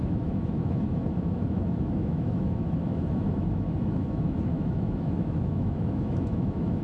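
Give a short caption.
Steady cabin noise of an Airbus A320-214 descending on approach with flaps extended: a loud, even rumble of airflow and its CFM56-5B engines, with faint steady tones above it.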